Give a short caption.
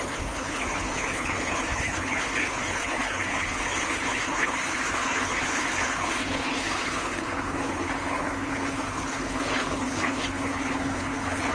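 Steady open-field outdoor ambience.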